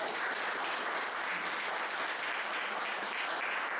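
A group of people applauding, starting abruptly and clapping steadily throughout.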